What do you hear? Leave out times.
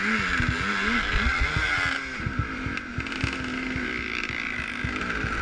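Onboard sound of a ČZ two-stroke motocross motorcycle racing over a dirt track: the engine revving up and down again and again as the rider works the throttle and gears, with a constant low buffeting rumble on the microphone.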